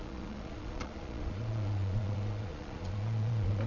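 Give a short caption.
A lawn mower engine running steadily, a low drone that swells and fades slowly as the mower moves about. The drone drops out briefly with a click a few times.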